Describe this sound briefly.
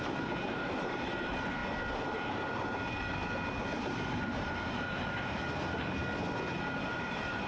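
Container wagons of a freight train rolling past over a level crossing, a steady dense rattle of wheels on rail.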